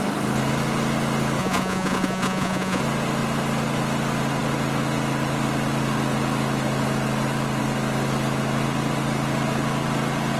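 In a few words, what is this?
riding mower engine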